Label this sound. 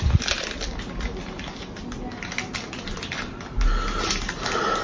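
candy wrapper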